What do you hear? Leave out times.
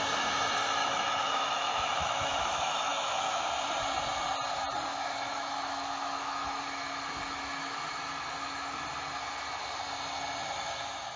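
CNC router spindle running with an engraving bit cutting into a wooden panel.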